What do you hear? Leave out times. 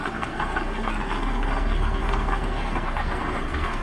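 Steady rumble of outdoor traffic.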